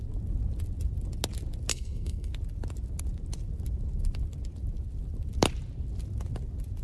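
Wood fire crackling in a fireplace: irregular pops and snaps over a low steady rumble, with one louder pop about five and a half seconds in.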